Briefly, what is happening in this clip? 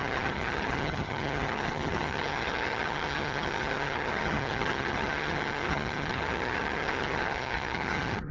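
Helicopter running overhead.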